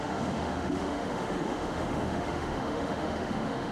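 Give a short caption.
An InterCity 125 HST running past along the platform, its Class 43 diesel power car rumbling by under the station roof.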